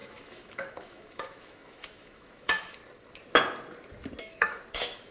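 A wooden spoon stirring chunks of meat in a coated pot, with irregular scrapes and knocks against the pot, the loudest just past halfway. Under the stirring is a light sizzle of the meat searing in the pot.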